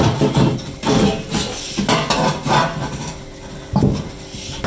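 Thin sheet-metal fan cover panel knocking and scraping against the inside back wall of a fan oven as it is pushed into place, about five clanks with short ringing tails.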